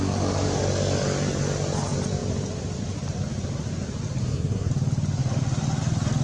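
A motor vehicle's engine running steadily as a low, rapidly pulsing hum, a little louder in the second half.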